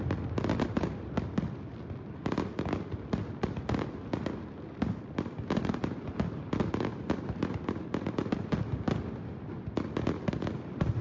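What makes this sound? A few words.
fireworks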